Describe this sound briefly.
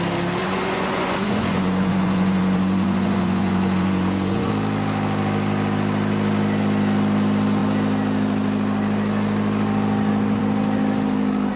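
Volvo BM 642 wheel loader's diesel engine running under way.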